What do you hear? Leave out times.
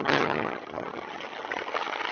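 Sled rushing down a snowy slope: rough, gusty rushing of snow and wind buffeting the microphone.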